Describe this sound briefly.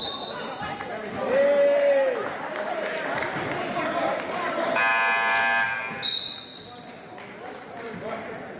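Indoor basketball game: voices and chatter from people in the gym, with a basketball bouncing on the court, echoing in the large hall.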